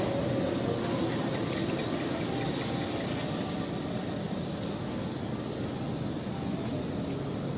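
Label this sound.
engine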